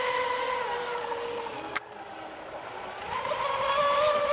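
High-pitched whine of radio-controlled racing boats' electric motors running at speed, with water hiss from the hulls. There is a sharp click about two seconds in, after which it is quieter for a moment, then it grows louder and slightly higher in pitch from about three seconds in.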